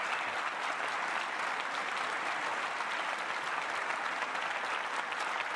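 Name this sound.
audience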